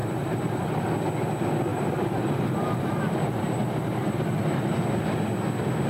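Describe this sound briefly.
A field of dirt-track stock cars racing past, their V8 engines blending into one steady, unbroken drone.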